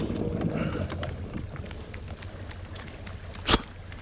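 Steady low hum of a bow-mounted electric trolling motor pushing a bass boat, with wind noise on the microphone. A single sharp knock about three-quarters of the way through.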